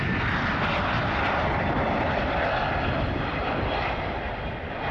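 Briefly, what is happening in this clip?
Airbus A321neo jet taking off on twin turbofan engines at takeoff thrust.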